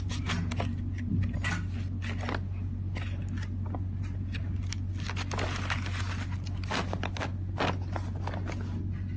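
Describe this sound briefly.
Thick, stiff pages of an old embossed book crackling and rustling as hands handle and turn them: many small clicks and scrapes.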